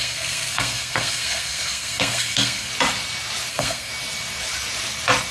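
A utensil stirring chicken, onion and mushrooms in a frying pan, with irregular scrapes and knocks against the pan over a steady faint sizzle of the food frying.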